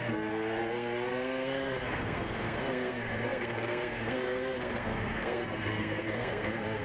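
KTM 200 XC-W's single-cylinder two-stroke engine running under way on a dirt trail, its pitch held steady for a couple of seconds, then rising and falling with the throttle, with a quick rev near the end.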